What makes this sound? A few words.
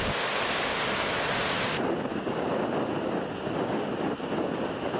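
wind and surf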